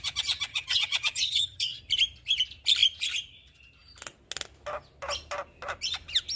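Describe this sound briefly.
Javan myna (jalak kebo) singing a long, varied run of chattering notes, rapid clicks and short whistles, broken by brief pauses between phrases.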